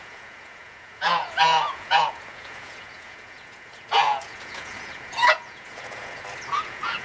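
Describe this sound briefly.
Geese honking.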